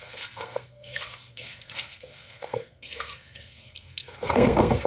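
Hands squeezing and stirring damp cracked-wheat porridge in a metal basin: short, irregular wet rustles and squishes. Near the end comes a much louder, rough burst lasting about half a second.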